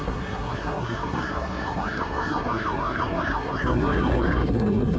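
Emergency-vehicle siren wailing in a fast up-and-down yelp, about three sweeps a second, over a low traffic rumble. A bit under four seconds in, a louder low rumbling noise comes in, and the siren stops shortly after.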